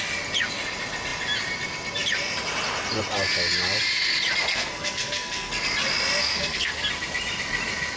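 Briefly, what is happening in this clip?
Wild birds singing and chirping all through, with many short high calls overlapping.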